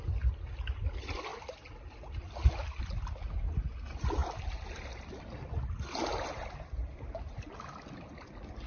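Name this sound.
waves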